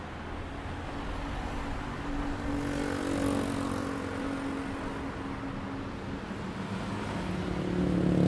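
Road traffic: a steady hum of cars, with passing vehicles swelling louder twice, most of all near the end.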